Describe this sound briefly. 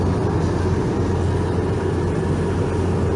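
Helicopter cabin noise from inside the passenger cabin: engine and rotor running with a steady low drone and a faint high whine.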